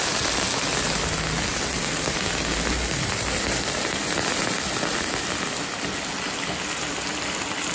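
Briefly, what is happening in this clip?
Fried fish pieces, onion and chilies sizzling and bubbling in a little water in an iron wok as they braise, a steady hiss.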